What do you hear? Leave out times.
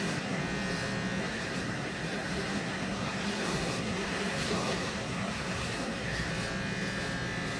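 Corded Remington electric hair clippers running with a steady, even buzz while cutting hair close to the scalp.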